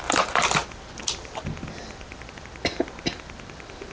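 Plastic toy packaging being handled and opened: a quick cluster of sharp cracks and clicks in the first second, then a few single clicks.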